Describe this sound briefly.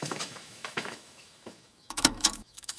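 Cassette tape handled and loaded into a hi-fi stereo's cassette deck.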